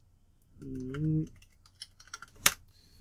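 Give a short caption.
Typing on a computer keyboard: irregular keystrokes throughout.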